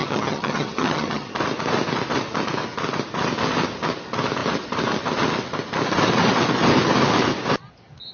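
Large crowd cheering and applauding, with many sharp crackling pops mixed in, like firecrackers going off. The sound cuts off suddenly about a second before the end.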